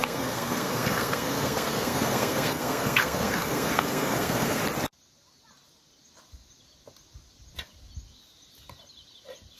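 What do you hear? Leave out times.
Steady rain falling, an even hiss with scattered sharp ticks, growing slightly louder.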